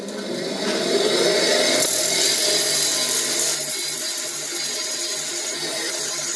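Bench grinder running with a steady hum while its wheel grinds a steel thread-cutting tool bit held in a boring bar. A grinding hiss grows stronger about one and a half seconds in as metal is taken off one side of the bit's profile.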